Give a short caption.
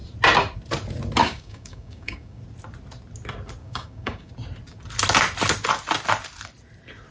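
Plastic shrink-wrap being torn and crumpled off a Blu-ray case.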